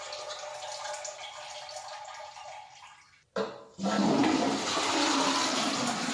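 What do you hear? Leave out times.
A toilet flushing in a rush.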